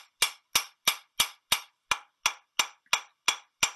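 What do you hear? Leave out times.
Ball-peen hammer striking steel rivets on a rapper sword laid on a railway-track anvil, peening the rivets flat.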